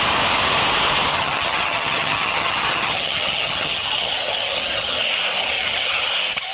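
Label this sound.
rocket engine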